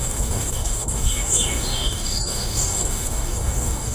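Insects chirping outdoors: a steady high trill with a louder chirp about every second and a half, over a low background rumble. A few brief, faint whistled notes come between one and three seconds in.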